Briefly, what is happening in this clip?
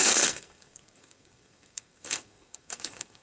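A small plastic toy gumball machine being handled: scattered light clicks.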